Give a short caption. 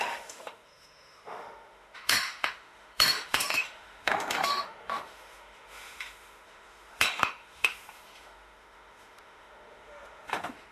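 Metal engine parts clinking and knocking as two-stroke crankcase halves and shafts are handled on a hard floor. The sharp metallic knocks each ring briefly.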